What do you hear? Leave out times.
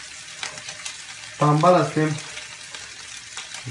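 Food sizzling in a frying pan on a gas hob, a steady hiss with many small crackles.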